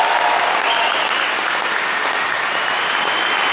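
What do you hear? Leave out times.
Concert audience applauding, with a few held calls from the crowd over the clapping.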